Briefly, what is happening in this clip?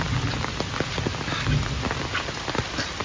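Heavy rain falling steadily on surfaces, with many sharp, close drop impacts. A low rumble swells and fades a few times underneath.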